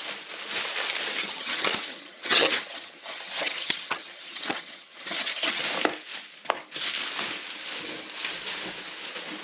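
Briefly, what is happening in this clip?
Plastic bubble wrap rustling and crinkling as it is unwrapped and handled.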